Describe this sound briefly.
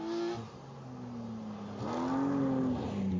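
Rally car on a gravel road, approaching and passing close by, its engine revving up and dropping again and again as it is driven hard through the corner.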